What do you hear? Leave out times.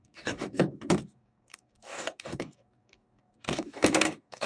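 Plastic shrink wrap crinkling and tearing as a sealed cardboard hobby box of trading cards is unwrapped, with the boxes knocking and sliding on a tabletop. The sounds are irregular, with short knocks mixed with longer crackly rustles.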